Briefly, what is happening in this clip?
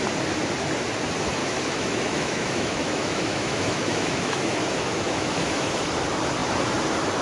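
A river rushing past: a steady, unbroken noise of fast-flowing water.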